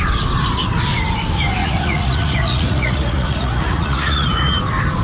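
Outdoor ambience: small birds chirping, over a steady low rumble. A long, slowly falling tone sounds twice, once at the start and again about halfway through.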